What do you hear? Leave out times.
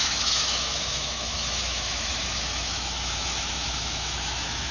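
Dump truck's diesel engine running while its tipped bed unloads landscape rock.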